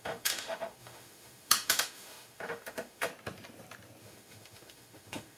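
Small screws and a screwdriver clicking and rattling against a laptop's plastic bottom case, in a few short bursts.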